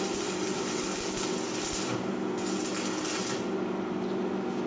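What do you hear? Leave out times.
A hammer striking a steel conduit-tube frame.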